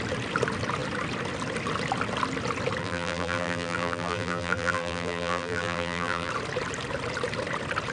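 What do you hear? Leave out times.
Shallow rocky stream flowing and trickling over stones: a steady babble of many small splashes.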